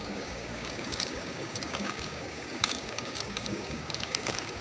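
Shallow water sloshing and trickling as someone wades through it, with a few sudden splashes.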